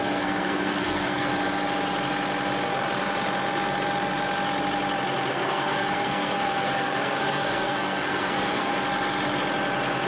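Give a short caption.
Kubota M6060 tractor's four-cylinder diesel engine running steadily as the tractor drives past.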